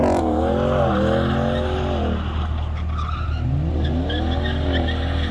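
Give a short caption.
Tyres squealing in a burnout.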